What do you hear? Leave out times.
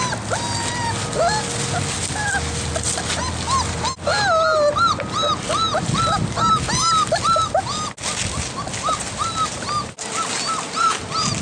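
Great Dane puppies whimpering and crying: many short, high, rising-and-falling cries from several pups overlapping. These are the unsettled cries of very young puppies in unfamiliar surroundings outdoors.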